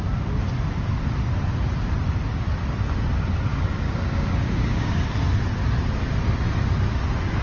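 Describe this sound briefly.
City road traffic.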